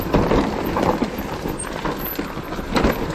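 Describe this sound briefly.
Mountain bike rattling down a rocky trail: dense, irregular knocks and clatter from the tyres and frame over stones.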